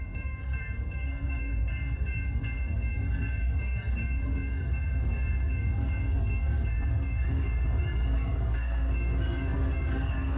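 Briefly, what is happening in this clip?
Railway crossing bell ringing in a fast, regular pulse while a CN freight train led by a GE ET44AC diesel locomotive approaches.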